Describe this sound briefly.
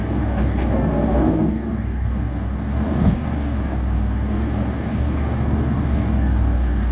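Diesel engines of a Caterpillar D7 bulldozer and a crawler excavator running steadily under load as they push against a large boulder.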